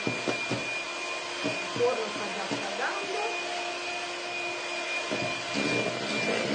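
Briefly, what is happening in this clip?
Handheld electric mixer running steadily, its beaters whipping egg whites into meringue: a steady motor whine with frequent short knocks.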